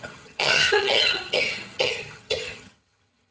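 A person coughing several times, starting about half a second in, with faint voices before; the sound then cuts out to silence shortly before the end.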